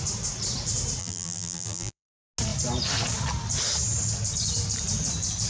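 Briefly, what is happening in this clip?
A steady, high pulsing chorus of forest insects and birds chirping.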